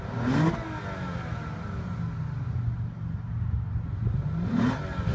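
Lexus GS350 F Sport's 3.5-litre V6 idling, heard at the exhaust tips, with two short throttle blips: one about half a second in and another near the end, each rising in pitch and dropping back to idle.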